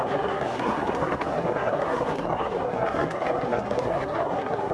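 Fabric body-armor carrier rustling and rubbing as hands pull the flexible rifle armor panel out of it: a steady crackly rustle.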